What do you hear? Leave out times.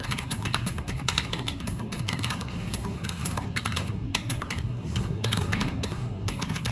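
Fast, continuous typing on a Qwerkywriter typewriter-style mechanical keyboard with round keycaps: a dense stream of key clacks, broken by a few brief pauses.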